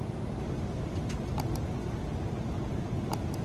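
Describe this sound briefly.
Steady cabin noise of a Boeing 777-200LR airliner in cruise: a dense, low rush of engine and airflow noise.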